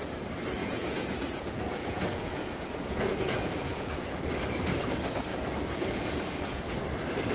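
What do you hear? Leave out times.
Freight train at a grade crossing.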